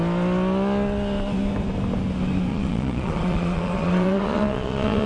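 Yamaha MT-09's three-cylinder engine under acceleration at road speed, really loud, its pitch rising through the first second and then holding high with a slow climb, over a rush of wind and road noise.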